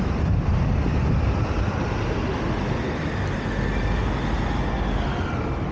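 City street traffic noise, a steady rumble of passing vehicles, with a faint whine that rises and then falls in pitch through the middle.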